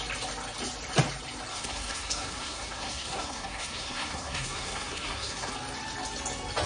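Steady splash of running tap water, with one sharp knock about a second in and clattering starting near the end.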